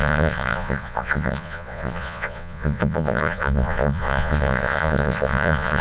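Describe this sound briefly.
Kayak running choppy riffles on a fast, swollen river: water rushing and slapping against the hull, with many irregular splashes.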